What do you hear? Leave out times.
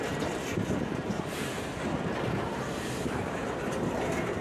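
Railway cars rolling past at close range, their wheels clicking and knocking over the rail joints.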